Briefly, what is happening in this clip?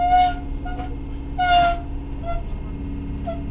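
Seibu 301-series resistance-controlled electric train running, heard from inside a motor car: a steady hum of motors and running gear.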